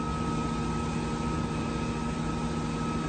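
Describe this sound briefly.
Motorboat engine running under way, with rushing wind and water noise over a strong low hum.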